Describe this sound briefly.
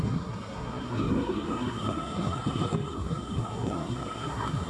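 Motorcycle running along a rough unpaved road, its engine and road rumble mixed with wind on the microphone.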